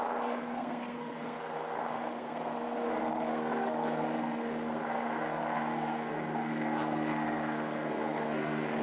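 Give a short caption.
A steady mechanical drone of several low tones, with a rushing noise rising and falling over it.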